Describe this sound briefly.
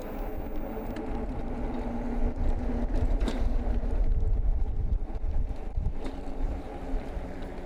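Ride noise from an e-bike under way: a steady low rumble of wind on the microphone mixed with tyre noise, and a faint hum that shifts in pitch.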